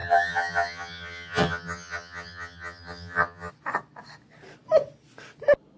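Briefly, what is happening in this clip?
A person laughing in short, repeated bursts.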